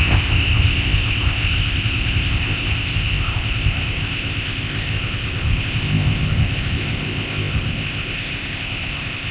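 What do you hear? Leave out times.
Outdoor wildlife ambience.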